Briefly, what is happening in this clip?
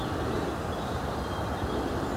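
Steady wind noise buffeting the microphone, with a few faint high chirps.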